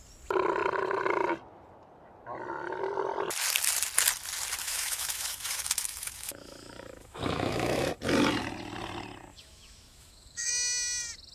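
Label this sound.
animal calls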